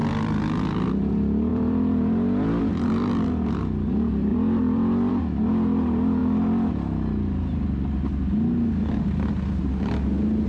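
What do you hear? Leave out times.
ATV engine running along a rough dirt trail, its pitch rising and falling with the throttle, with scattered knocks and rattles from the bumpy ground.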